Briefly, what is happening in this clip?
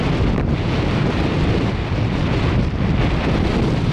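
Strong gusting wind blowing across the camera microphone, loud and rising and falling in surges, easing briefly a few times.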